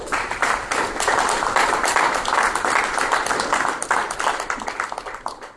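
Audience applauding: dense clapping that starts at once, is strongest in the first few seconds and fades away near the end.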